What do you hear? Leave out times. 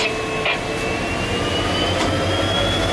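EMD GT46MAC diesel locomotive heard from inside its cab.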